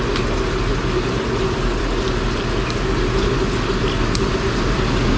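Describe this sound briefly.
Steady background hiss with a low hum.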